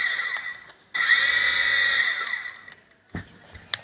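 Toy remote-control helicopter's small electric rotor motors whining in two spells: a short one of about a second, then a longer one of about two seconds that fades out. A few light clicks follow near the end.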